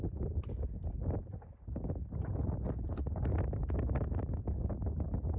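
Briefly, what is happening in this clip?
Shotgun shots at clay targets, fired in two pairs.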